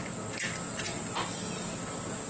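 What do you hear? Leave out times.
Scattered small clicks from a zip-tie tensioning tool pulling a new tie tight around the silicone exhaust coupler, over a faint steady high-pitched hum.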